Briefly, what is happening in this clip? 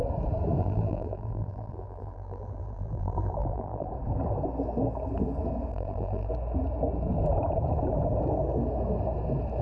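Muffled underwater noise heard through a camera's waterproof housing: a steady low rumble and hiss of moving water.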